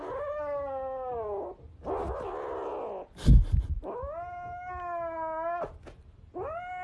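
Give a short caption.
A kitten crying in three long, drawn-out meows, the first sliding down in pitch and the other two held steady.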